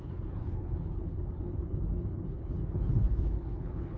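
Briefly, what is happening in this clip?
Road and tyre rumble of a Nissan Leaf electric car moving slowly in traffic.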